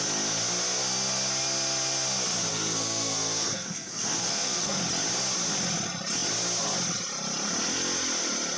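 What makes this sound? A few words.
bicycle engine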